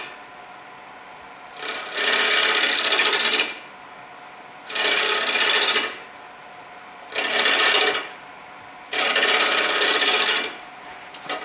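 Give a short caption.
Long-handled bowl gouge cutting a large wooden bowl blank spinning on a wood lathe.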